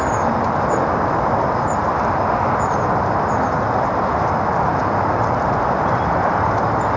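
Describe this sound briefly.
Long-tailed tits giving short, high-pitched calls, about nine scattered through, over a steady low background hiss.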